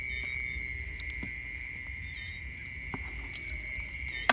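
Night insects trilling in one steady high-pitched note, with a few faint clicks, and a single loud bump near the end.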